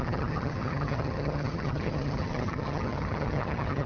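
Wind rumbling on the microphone of an electric-assist mountain bike riding downhill on a gravel track, with the tyres crunching and rattling over loose stones.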